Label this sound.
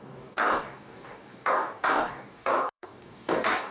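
clapping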